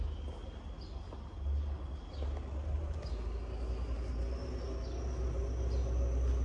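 Outdoor ambience: a steady low rumble, a thin high whine that slowly rises in pitch through the second half, and a few short bird chirps.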